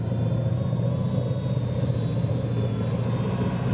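Indmar V8 direct-drive inboard engine of a 2001 Moomba Outback ski boat running steadily, a low, even hum.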